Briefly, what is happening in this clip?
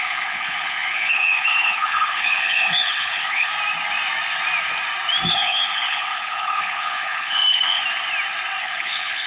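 Several people's voices, distant and indistinct, talking and calling out, with a few louder calls along the way.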